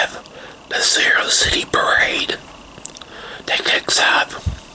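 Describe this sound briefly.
A man whispering close to the microphone in several short phrases with brief pauses between them.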